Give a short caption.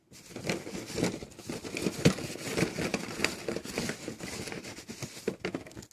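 A bag of small plastic toy hair accessories rustling and crinkling as a hand rummages through it, with light clicks of plastic pieces.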